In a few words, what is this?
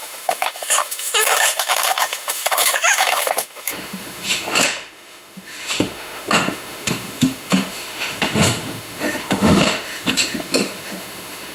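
tire irons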